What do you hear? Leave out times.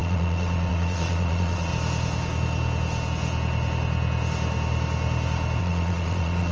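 Pitchfork scraping and rustling through straw bedding in short strokes, over a steady low mechanical hum.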